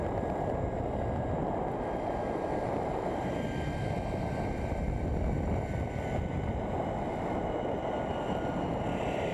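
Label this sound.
zipline trolley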